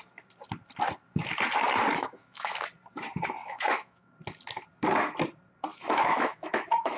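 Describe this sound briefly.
An Upper Deck hockey card box being torn open by hand and its foil-wrapped packs pulled out and stacked. The result is an irregular run of crinkling and crackling from foil wrappers and cardboard.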